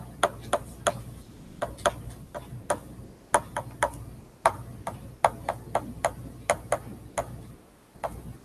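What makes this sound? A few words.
stylus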